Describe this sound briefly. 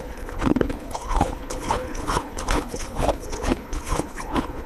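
Close-miked chewing and biting of purple jelly.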